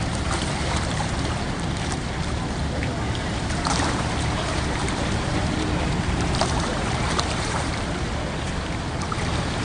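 A ship's engine running steadily as a low hum as the barque passes under power with its sails furled, with wind on the microphone and faint voices of onlookers.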